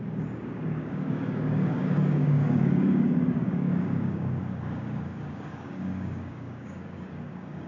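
Road traffic passing on a street: a motor vehicle's engine and tyres swell to a peak about two and a half seconds in and then fade away, over a steady traffic hum.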